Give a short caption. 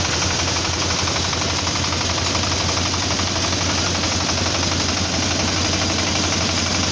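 Crop threshing machine running under load.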